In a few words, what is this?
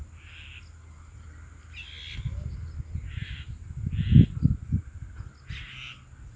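bird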